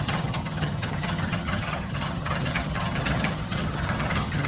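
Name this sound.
V8 engine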